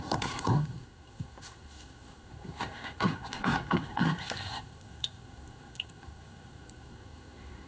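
A plug pushed into a power strip with a click, then a cluster of sharp clicks and knocks from handling the electrolysis setup about two and a half to four seconds in, followed by a few faint ticks.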